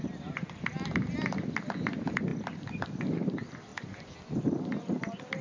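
Indistinct voices of people talking across an open field, with a quick series of sharp clicks, several a second, from about half a second in and a few more near the end.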